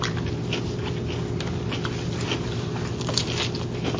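Close-miked crunching and chewing of lettuce wraps filled with raw carrot sticks: short, irregular crisp crunches over a steady low hum.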